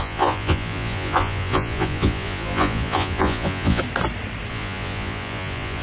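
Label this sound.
slime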